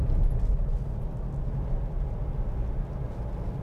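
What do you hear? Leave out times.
Mitsubishi L200's 2.5-litre four-cylinder turbodiesel pulling the pickup along at road speed, heard from inside the cab as a steady low drone mixed with tyre and road rumble.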